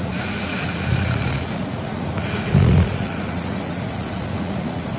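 Siberian husky snoring in its sleep, close to its nose: two snores, the second and louder one about two and a half seconds in.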